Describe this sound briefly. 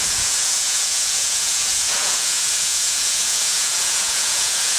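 Steady hiss of steam escaping from the stationary NSWGR class 38 Pacific steam locomotive 3801.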